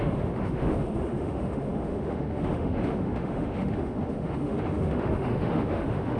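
Storm wind rushing steadily around a moving cable car cabin, a dense low rush with no distinct knocks or tones.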